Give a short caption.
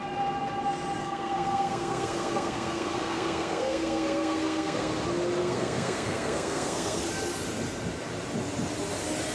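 Kintetsu electric train running into the station.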